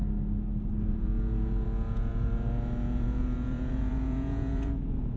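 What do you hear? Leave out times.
BMW E46 330xi's 3.0-litre straight-six with eBay headers and a muffler delete, heard from inside the cabin while driving.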